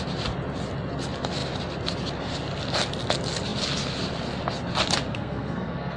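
A cardboard product box being handled and opened by hand, its inner box slid out of the outer sleeve: dry rustles and scrapes, with a few sharp clicks about three and five seconds in. A steady low hum runs underneath.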